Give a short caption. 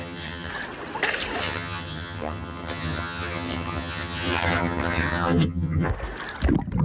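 Small waves splashing and lapping against a camera held at the sea surface.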